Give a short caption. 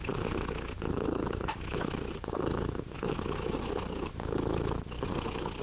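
Domestic cat purring steadily, the purr swelling and fading in an even rhythm with its breaths.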